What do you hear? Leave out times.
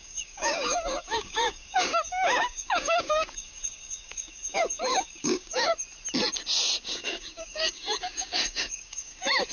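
A woman wailing and sobbing in distress: loud, drawn-out cries with a wavering pitch, coming in long clusters with short breaks between them.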